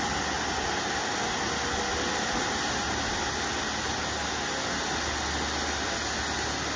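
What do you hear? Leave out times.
Electric 'turbine' of a scale RC pulling tractor, made from electric motors on 4S power to mimic a gas turbine, running with a steady turbine-like whoosh and high hiss.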